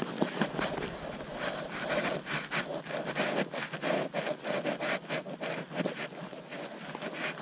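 Brambles, dry grass and twigs brushing and scraping against a walking horse and its rider, a continuous rustle full of irregular crackles and snaps.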